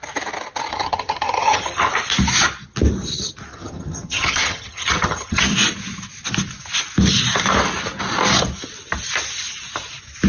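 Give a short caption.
Scissors cutting along the outline of a paper pattern: an irregular run of short snips, with the paper rustling and crinkling as the sheet is turned between cuts.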